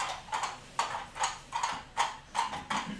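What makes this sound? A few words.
clip-clop percussion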